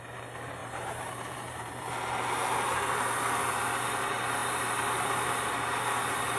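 Handheld gas torch flame hissing steadily as it heats a copper pipe joint for soldering, growing louder about two seconds in.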